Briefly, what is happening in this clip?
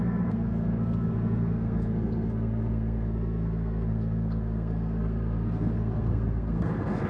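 Turbo Aries wagon's engine running while towing a loaded trailer.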